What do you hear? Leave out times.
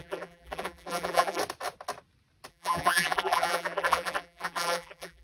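Phillips screwdriver turning in the knee-joint screw of a large plastic HasLab Marvel Legends Sentinel figure, with hands shifting the plastic leg: scratchy clicks and scrapes in irregular bursts with short pauses. The screw is already tight, so it cannot firm up the loose knee.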